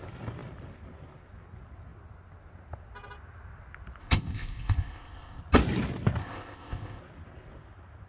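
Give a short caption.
Raccoon Fireworks Minecraft artillery shells fired from a mortar tube, three in a row.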